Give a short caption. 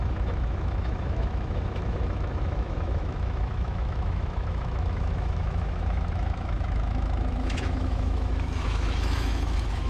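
A 1953 Ferguson TEF20's 2.1-litre four-cylinder diesel engine running steadily under load as the tractor pulls a two-furrow mounted plough through the soil.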